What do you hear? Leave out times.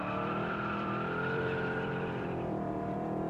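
Dodge Charger Hellcat's supercharged 6.2-litre V8 heard from inside the cabin on a track lap. The engine note climbs and falls with the throttle.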